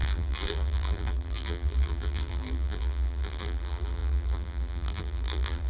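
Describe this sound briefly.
A cat batting, clawing and biting a hanging straw-and-feather toy bird.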